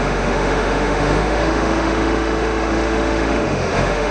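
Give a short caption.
A large engine running steadily, its pitch stepping up and down several times as if revved between idle and higher speeds.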